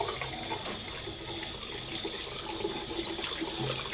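Water running steadily from a tap into a sink.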